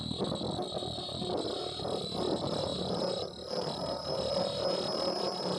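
Ultrasonic tie-on face-mask welding machine running in production: a steady fast mechanical clatter of feeders and conveyor belts, with a thin high-pitched whine held steady over it.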